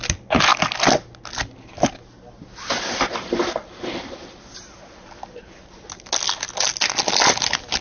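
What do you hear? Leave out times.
An Upper Deck hockey card box being opened and its foil card packs handled, in irregular bursts of crinkling and tearing.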